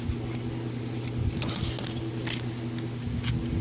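Two sharp clicks of plastic packaging being worked open, close together about two seconds in, followed by a fainter click, over a steady low hum.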